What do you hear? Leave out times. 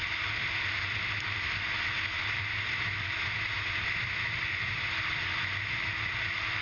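Snowmobile running flat out at high speed: a steady engine drone that holds its pitch, with a constant rush of wind and track noise over it.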